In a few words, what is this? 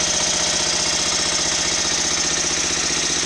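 generator engine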